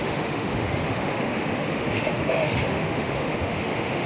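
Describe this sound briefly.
Steady rush of fast-flowing, churning water pouring out of a reservoir tank that is running high after rain.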